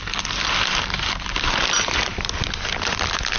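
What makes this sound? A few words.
chainsaw parts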